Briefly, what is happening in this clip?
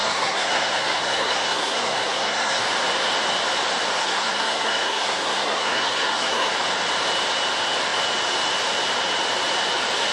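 Airliner jet engines running steadily: a broad, even rush of noise with a steady high whine over it.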